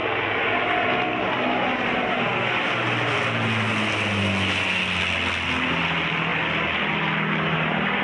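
Avro Lancaster bomber's four Rolls-Royce Merlin V12 piston engines running as it flies low overhead. The sound is loudest around the middle, and the engine note drops in pitch about four and a half seconds in as the aircraft passes.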